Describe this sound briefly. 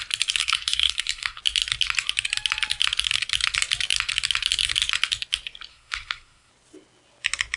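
Fast, continuous typing on a Sierra S prototype 60% custom mechanical keyboard with lubed, broken-in MMD Cream switches, GMK Lux keycaps, a half FR4 plate on a 30A O-ring mount, and lubed screw-in stabilizers. The keystrokes come in dense runs broken by a few short pauses.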